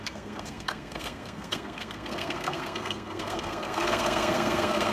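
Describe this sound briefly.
Electric sewing machine stitching a seam through cotton fabric layers, run in short bursts.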